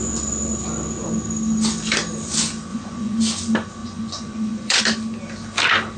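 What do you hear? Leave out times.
Heat-transfer vinyl on its plastic carrier sheet crackling and crinkling as it is handled, in a string of irregular sharp clicks.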